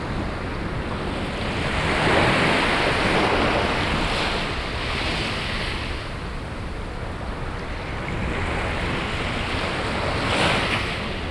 Soundscapes > Nature
Calm Sea Waves4 - Japan - Binaural
Recorded waves on a beach in a small quiet town in Japan. Recorded with: Zoom H5 Soundman OKM2 Classic
Beach, Binaural, Field-recording, Japan, Sea, water, Waves